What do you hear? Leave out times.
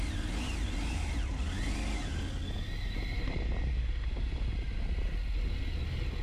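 Triumph Tiger 900's three-cylinder engine running as the bike is ridden slowly over dirt, heard from on the bike with a heavy low rumble.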